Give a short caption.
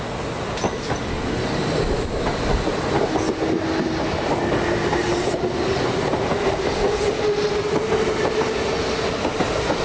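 Kintetsu electric train pulling away, its motor whine rising steadily in pitch as it accelerates, with the wheels clacking over rail joints.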